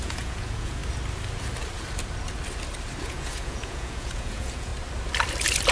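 Eels shifting on a bed of wet leaves: a crackling rustle of leaves about five seconds in, over a low steady rumble.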